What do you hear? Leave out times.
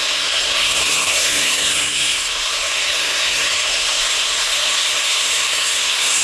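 Angle grinder cutting through sheet steel: a steady, loud grinding hiss over a motor whine that dips and recovers in pitch as the disc bites.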